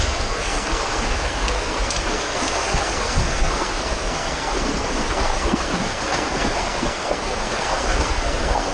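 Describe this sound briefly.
Creek water rippling steadily over a shallow riffle, with a low rumble underneath and scattered faint small splashes and ticks.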